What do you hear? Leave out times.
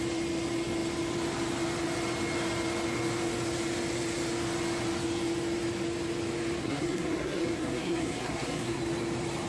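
Case IH 2688 axial-flow rotary combine running while harvesting beans: a steady engine and threshing drone with a humming tone.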